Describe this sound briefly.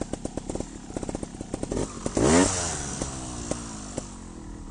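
Trials motorcycle engine running at low speed with repeated blips of the throttle, its pitch rising and falling several times.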